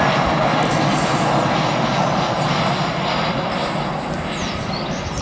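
Jet airliner coming in to land, its engines a steady rushing noise that slowly fades.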